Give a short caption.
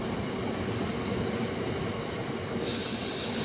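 Cement tank wagons of a freight train rolling past, wheels rumbling and clattering on the rails.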